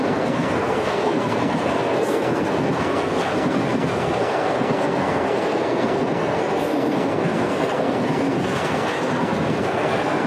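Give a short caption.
Freight train of loaded log wagons, hauled by an electric locomotive, passing close by.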